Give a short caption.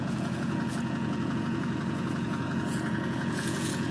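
Duramax 6.6-litre V8 turbodiesel idling steadily through a large exhaust tip.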